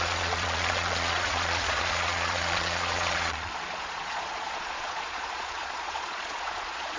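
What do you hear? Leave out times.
Shallow stream water rushing over rocks right at the microphone.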